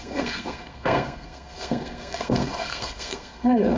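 A few light knocks and clicks of objects being handled on a tabletop, with two sharper clicks about a second in and about two and a half seconds in.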